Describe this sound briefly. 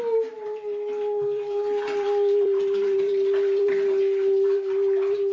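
A long howl.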